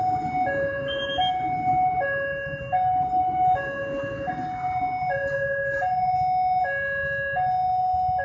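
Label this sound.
level crossing alarm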